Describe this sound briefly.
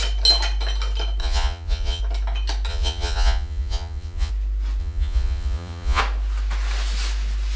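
Painting tools clinking and tapping against glass.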